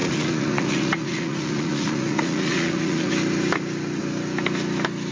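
An engine running steadily in the background, with scrubbing and scattered light clicks as a soapy wash mitt is rubbed over a semi truck's wheel hub, studs and lug nuts.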